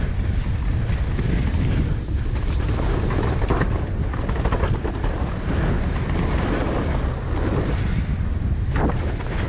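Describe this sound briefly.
Downhill mountain bike running fast down a dirt trail: a steady rush of wind over the microphone mixed with tyre noise and the bike's rattling, with a few sharp knocks from bumps along the way.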